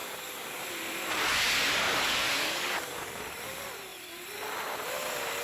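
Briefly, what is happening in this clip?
Racing quadcopter's electric motors and propellers whining, heard from a camera on the drone itself, the pitch rising and falling with the throttle.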